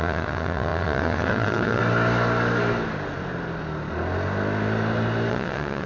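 Motorcycle engine accelerating through town traffic: the revs climb and hold for about three seconds, ease off, then climb again about three and a half seconds in, over the hiss of surrounding traffic.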